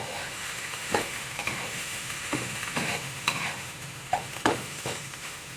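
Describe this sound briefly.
Washed raw rice being stir-fried in oil and butter in a wok: a steady sizzle, broken by irregular scrapes and knocks of a metal spatula against the wok.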